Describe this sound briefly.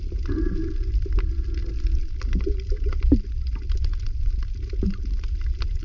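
Water sloshing and gurgling close to the microphone over a steady low rumble.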